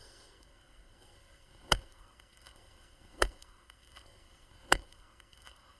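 Three crisp clicks of a wedge striking a golf ball, the first-sample AXIS wedge on short spin approach shots, evenly spaced about a second and a half apart.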